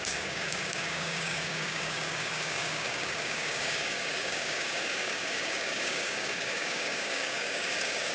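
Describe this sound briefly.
Consumer ground-fountain fireworks spraying sparks with a steady hiss and a few sharp pops.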